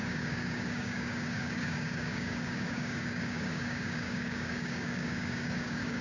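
Steady machine hum with an even hiss from room equipment running, like a climate unit or fan; it holds constant throughout.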